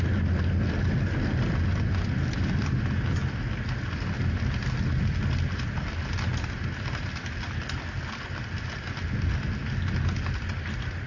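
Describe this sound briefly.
Heavy rain falling steadily over the city.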